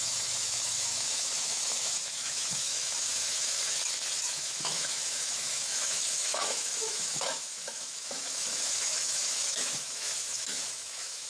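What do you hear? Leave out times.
Food sizzling steadily in hot oil in a wok while a metal spatula stirs and scrapes it, with scattered sharp clicks of the spatula against the pan.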